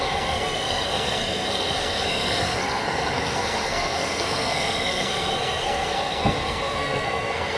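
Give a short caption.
Handheld hair dryer blowing steadily, a continuous rush of air over a thin steady whine, its tone shifting slowly as it is moved around a wig cap to dry hair spritz.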